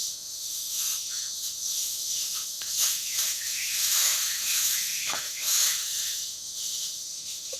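Dry cogon grass rustling and crackling as a bundle is picked up and handled, loudest in a few swells about three to six seconds in, over a steady high hiss, with a few light clicks.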